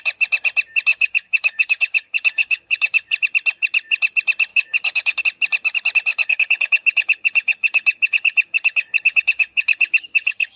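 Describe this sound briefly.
Kingfisher nestlings calling nonstop from the nest burrow: a fast, steady train of short, harsh notes, typical nestling begging.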